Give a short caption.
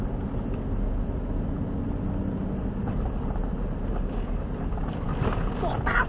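Cabin sound of a Ford Raptor pickup driving slowly over a rough dirt trail: a steady low engine and tire drone with scattered small knocks and rattles from the uneven ground.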